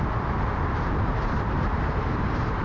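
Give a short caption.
Steady road noise of a car being driven: even tyre and engine hum with no sudden events.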